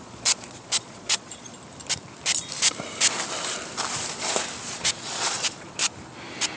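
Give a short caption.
Hand spray bottle spritzing rust activator onto a plastic RC car body.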